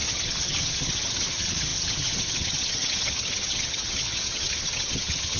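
Dry sleet, small round ice pellets, falling steadily and pattering on dried beech leaves and the snow, a dense fine ticking hiss, with a low rumble underneath.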